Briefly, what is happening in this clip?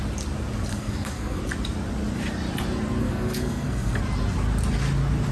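Eating at a table: scattered light clicks and taps of utensils against bowls and plates, over low steady background noise.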